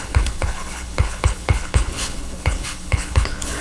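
A stylus writing on a tablet's glass screen as numbers are handwritten: an irregular run of light taps and short strokes.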